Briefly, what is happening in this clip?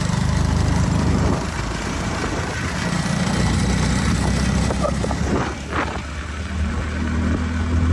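Motorcycle engine running as the bike rides along a gravel road, its sound swelling and easing several times.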